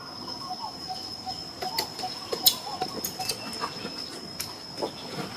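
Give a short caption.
Steady high-pitched drone of insects such as crickets or cicadas.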